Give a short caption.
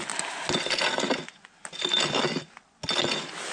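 Prospecting pick digging into stony, gravelly soil.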